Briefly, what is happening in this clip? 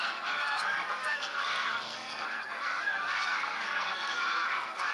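Dense chorus of a large flock of waterbirds calling, many harsh, wavering calls overlapping at once without a break.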